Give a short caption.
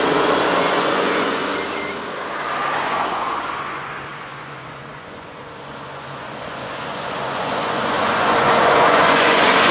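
Diesel double-decker buses driving past, one after another.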